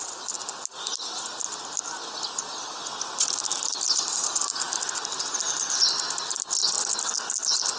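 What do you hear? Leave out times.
Small birds chirping and calling in quick, high notes, with sharp clicks from a hawfinch cracking sunflower seeds in its beak.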